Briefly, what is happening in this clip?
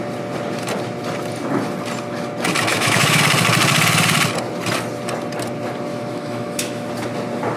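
Industrial post-bed sewing machine stitching leather boot uppers: several bursts of fast stitching over a steady motor hum.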